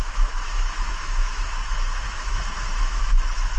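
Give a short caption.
Steady rush of a flowing river running over riffles.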